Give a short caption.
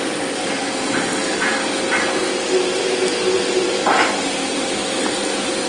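Stuffed wheat-flour modaks deep-frying in hot oil in a kadhai: a steady sizzle of bubbling oil with a few small pops scattered through it.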